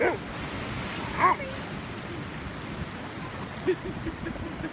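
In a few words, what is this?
dog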